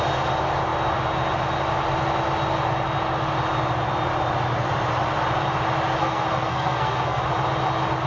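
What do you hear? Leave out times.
Claas Jaguar forage harvester running and chopping maize, a steady machine whine over the rush of chopped crop, with the tractor pulling the trailer alongside.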